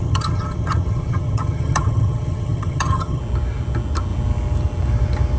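Irregular light clicks of metal test-probe tips tapping and slipping on a dual run capacitor's terminals, about eight over several seconds, over a steady low hum.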